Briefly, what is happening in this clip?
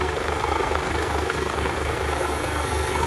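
Medical (MedEvac) helicopter in flight.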